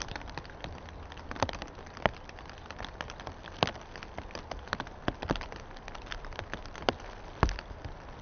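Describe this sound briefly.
Rain falling, with drops striking close to the microphone as many irregular sharp ticks over a steady hiss.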